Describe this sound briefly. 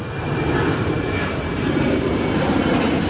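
Twin-engine jet airliner climbing out overhead just after takeoff, its engine noise growing steadily louder.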